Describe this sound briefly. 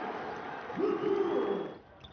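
Basketball game sounds in a gym: a ball bouncing on the hardwood floor and sneakers squeaking.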